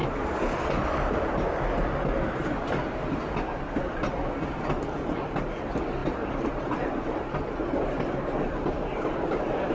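Railway car wheels rolling along jointed track with a steady rumble and irregular clickety-clack clicks at the rail joints, heard aboard a moving passenger train.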